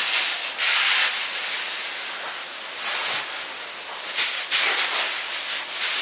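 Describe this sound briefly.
A shovel scooping and shifting loose wood shavings: repeated dry rustling scrapes and pours, a few louder scoops among them.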